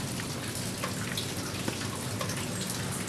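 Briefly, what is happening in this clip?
Water dripping irregularly inside a rock tunnel.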